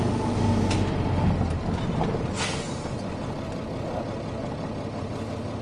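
Heard from inside the cabin, a Nissan Diesel Space Runner bus's diesel engine lets its note drop about one and a half seconds in as the bus slows. Short hisses of compressed air come at about a half and two and a half seconds in, and then it settles to a low steady running sound.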